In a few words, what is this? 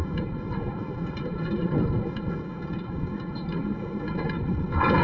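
bus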